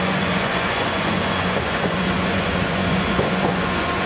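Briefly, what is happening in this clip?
A Class 166 diesel multiple unit running along the platform with its diesel engine humming. After a cut, a Class 66 diesel locomotive hauls a container freight train past.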